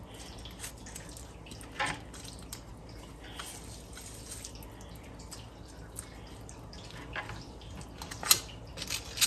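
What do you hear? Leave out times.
Boning knife trimming fat off roast pork.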